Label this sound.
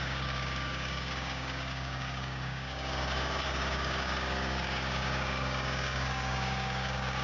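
tractor engine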